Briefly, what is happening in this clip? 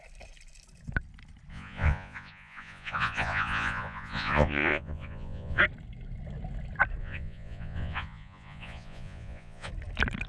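Swimmer's water noise heard through an underwater camera housing: muffled gurgling and sloshing with a low rumble, broken by irregular knocks and bumps.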